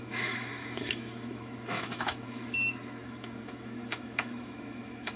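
Scattered light clicks and taps as a tool and a circuit board are handled on the bench, with a short high beep about two and a half seconds in and a breath near the start, over a steady low hum.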